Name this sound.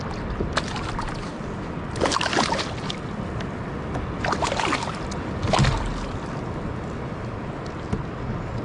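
water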